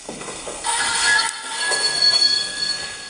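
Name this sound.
ringing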